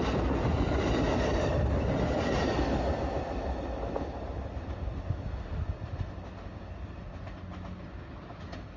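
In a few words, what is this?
passenger train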